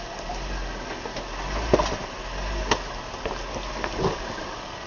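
Jeep Wrangler Rubicon crawling slowly over a rocky trail: a low, steady engine hum under sharp cracks and crunches of rock under the tyres, the loudest about two and three seconds in.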